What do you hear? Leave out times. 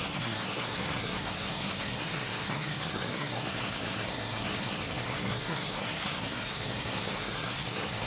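Nitromethane-burning Top Fuel Hemi dragster engine running steadily during a pit warm-up, heard from a few metres away. It is so loud that it overloads the microphone into a harsh, even hiss.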